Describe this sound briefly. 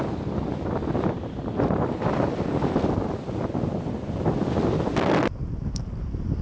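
Wind rushing over the camera microphone of a paraglider in flight, gusting.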